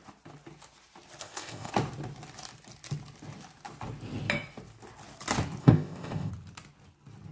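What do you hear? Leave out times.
Plastic cling wrap crinkling and crackling as it is stretched and pressed down over a glass mixing bowl, with scattered light taps against the bowl.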